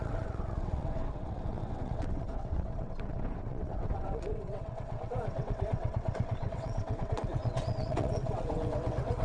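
Royal Enfield Hunter 350's single-cylinder engine dropping in pitch as the bike slows to a stop, then idling with a steady low thump.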